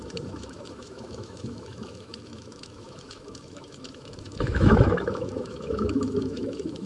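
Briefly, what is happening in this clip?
Underwater breathing through a scuba regulator: a short high hiss on each inhalation.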